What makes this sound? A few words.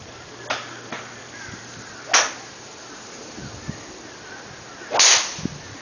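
golf club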